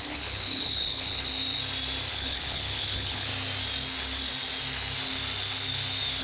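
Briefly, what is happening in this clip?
A few metal clinks and knocks.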